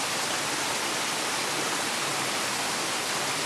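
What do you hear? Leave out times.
Steady rushing and splashing of a small waterfall pouring over rocks into a stream pool.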